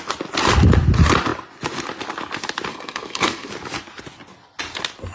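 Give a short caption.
Crinkling and rustling of a plastic-foil trading-card pack wrapper and cards being handled, a dense run of small crackles with a few soft thuds.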